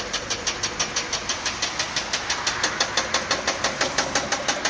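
Excavator at work: a machine running with a rapid, even knocking of about eight beats a second. It starts abruptly just after the beginning.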